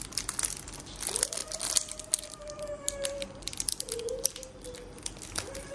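Clear plastic packaging crinkling and woven rattan napkin rings clicking and rustling against each other as they are handled, in many small sharp clicks. A faint held tone sounds behind it three times, each lasting about a second or two.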